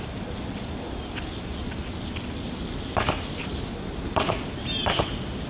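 A basketball bouncing three times on an outdoor asphalt court, sharp slaps about a second apart in the second half, each followed by a fainter click. Faint bird chirps sound in the background.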